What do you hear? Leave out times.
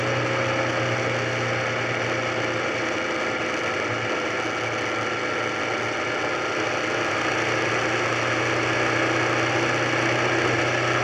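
Motorcycle engine running steadily at cruising speed, its note holding nearly constant, under a steady rush of wind and road noise.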